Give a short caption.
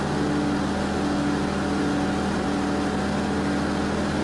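Husqvarna YTH22V46 riding mower's V-twin engine running steadily with the blades engaged, mowing.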